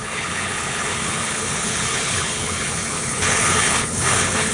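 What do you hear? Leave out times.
Gravity-feed airbrush spraying paint: a loud, steady hiss of air and paint from the nozzle, with many brief dips and surges as the trigger is worked.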